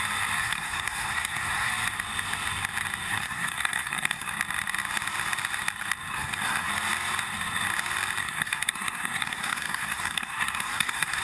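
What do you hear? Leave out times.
IMCA dirt-track stock car's V8 engine running hard at race speed, heard from inside the cockpit, steady throughout over a constant rattle of the car.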